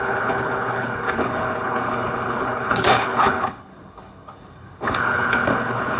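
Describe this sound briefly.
DeLonghi Magnifica's vibratory water pump buzzing as it pushes hot water through the brew unit during a rinse cycle.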